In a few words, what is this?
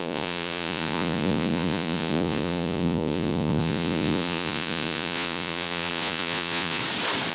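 thunder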